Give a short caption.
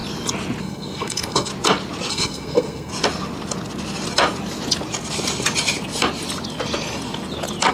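Eating sounds of several people biting into and chewing soft bun burgers: irregular wet clicks and smacks, with a few sharper snaps.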